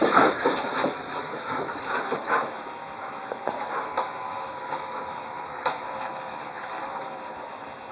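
A Doberman whining, a thin, faint whine held for a few seconds in the middle, because it wants a treat it is being teased with. Scuffles and light knocks of the dog lunging on carpet in the first couple of seconds.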